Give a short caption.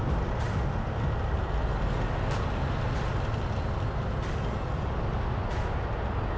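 Steady low rumble of vehicle engine and road traffic noise while driving.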